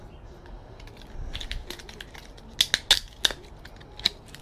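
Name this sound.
heatsink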